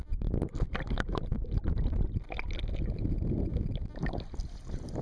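Running river water and wind buffeting the microphone, with scattered knocks from the camera being handled right at the water's surface.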